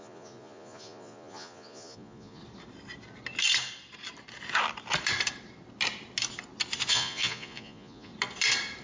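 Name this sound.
plastic case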